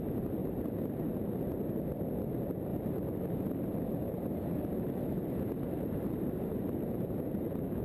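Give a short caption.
Loud, steady rush of wind buffeting the camera's microphone as a tandem paraglider glides through the air.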